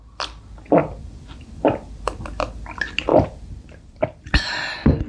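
Close-miked drinking: several swallowing gulps of an iced drink, about a second apart, among small wet mouth clicks, with a short hissing burst near the end.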